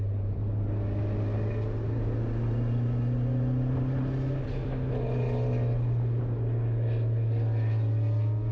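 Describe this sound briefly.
Track car's engine heard from inside its caged cabin at speed: a loud, steady drone that creeps up in pitch.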